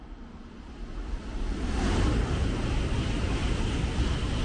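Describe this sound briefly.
N700-series Shinkansen bullet train running past close by along the platform.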